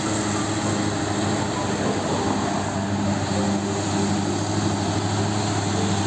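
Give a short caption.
Diesel engine of a loaded Mitsubishi Fuso dump truck running steadily as the truck drives past, one even engine note throughout.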